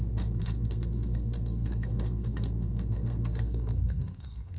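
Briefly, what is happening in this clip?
Natural fingernails tapping on a leather handbag strap, a quick run of light clicks.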